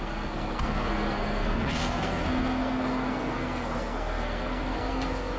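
Engine running steadily, its low hum rising a little in pitch about one and a half seconds in and settling again later, with a few sharp metal clanks.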